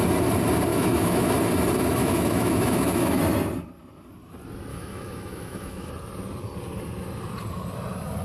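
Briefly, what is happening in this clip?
Propane torch burner roaring steadily at full flame.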